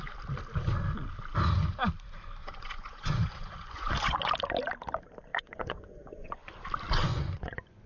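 Sea water sloshing and splashing around a camera at the water's surface, with heavy irregular surges as waves wash over it and gurgling as it dips under.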